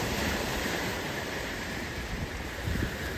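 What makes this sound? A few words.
ocean waves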